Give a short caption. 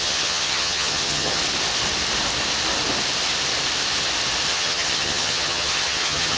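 Heavy rain pouring steadily, with a low steady hum from an air conditioner unit running close by.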